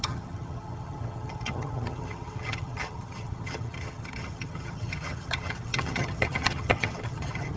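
Hand screwdriver driving screws into the plastic housing of a 1998 Porsche Boxster instrument cluster: a run of small clicks and ticks, thickest near the end, over a steady low hum.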